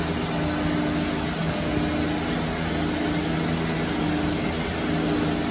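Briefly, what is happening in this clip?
Holztek R1325-R4 four-spindle CNC nesting router working a board panel, its spindles and dust extraction running together as a steady whirring noise.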